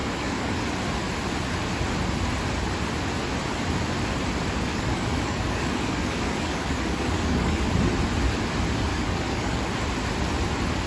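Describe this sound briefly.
Heavy rain falling steadily, a dense even hiss.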